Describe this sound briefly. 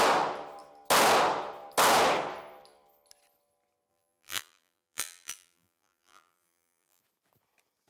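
A rapid string of loud pistol shots in three quick groups, each ringing on in the indoor range, preceded by a short high beep. A few sharp metallic clicks follow.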